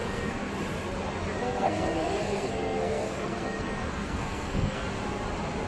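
Indoor mall background: indistinct chatter of passers-by over a steady low hum, with a short low thump about four and a half seconds in.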